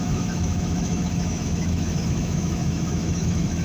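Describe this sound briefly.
Heavily loaded semi truck's diesel engine running steadily with road and tyre noise, heard from inside the cab as a low, even drone.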